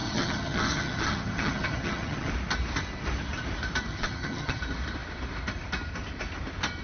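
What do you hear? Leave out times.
Freight train of empty flatcars rolling past over jointed rail: steel wheels clicking and clacking over the rail joints.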